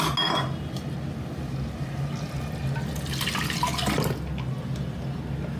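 Cooked, mashed manathakkali greens with toor dal being poured from a pressure cooker into a pan: a wet pouring and splashing. There is a metal clank just after the start and a knock about four seconds in.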